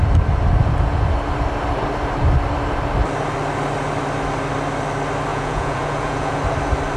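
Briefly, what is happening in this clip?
A heavy recovery truck's diesel engine running steadily, with wind gusting on the microphone and voices in the background.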